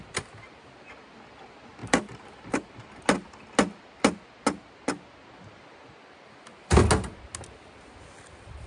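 Camping gear being handled during setup: a run of about seven sharp clicks or knocks, roughly two a second, then one heavier thump about seven seconds in.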